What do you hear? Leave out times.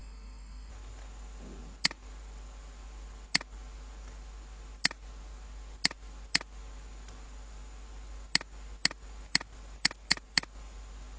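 Computer mouse button clicking about a dozen times at irregular intervals.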